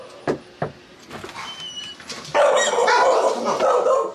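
Three knuckle raps on a front door in the first second, then, from about two and a half seconds in, a dog barking loudly and repeatedly inside the house.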